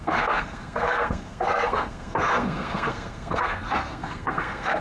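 Repeated short scraping strokes of a hand tool slicking quickset hot mud along the metal square corner bead of a ceiling soffit, about eight strokes, with a sharp click about two and a half seconds in.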